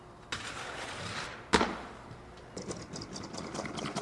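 Skateboard wheels rolling on concrete, with one loud sharp clack of the board about one and a half seconds in, then more rolling with scattered clicks.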